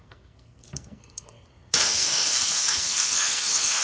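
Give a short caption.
Compressed-air blow gun hissing loudly in three long blasts, cleaning out a VW Beetle's transmission bellhousing.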